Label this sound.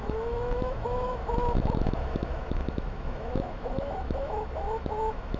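chicken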